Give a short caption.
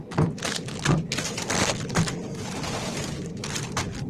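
Plastic packaging of tempeh blocks crinkling as the packs are handled and set down on a wooden cutting board, with irregular crackles and a few soft knocks.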